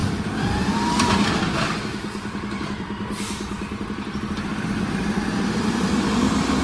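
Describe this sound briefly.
Peterbilt 320 garbage truck with an Amrep automated side-loader body working on its route: its engine runs steadily and revs up and down several times, as it does when driving the loader's hydraulics.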